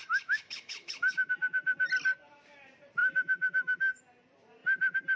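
A few short rising whistle notes, then young Alexandrine parakeets begging for food with rapid repeated calls, about nine a second, in three bursts of about a second each with short pauses between.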